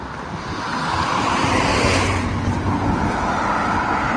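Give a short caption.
Street traffic: a motor vehicle passes close by.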